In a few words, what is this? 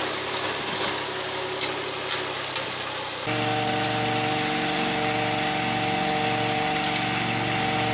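tractor engine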